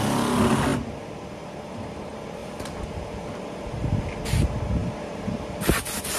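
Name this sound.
air sander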